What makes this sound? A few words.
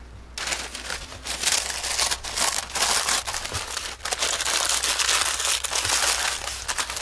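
paper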